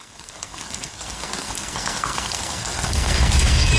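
Rain fading in from silence and growing steadily louder, with a low rumble building in the last second.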